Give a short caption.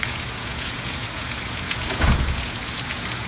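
Steady rain falling.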